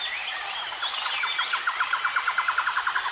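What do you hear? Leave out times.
Forest ambience: a steady high-pitched insect drone.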